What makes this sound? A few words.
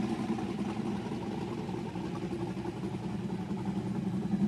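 car engine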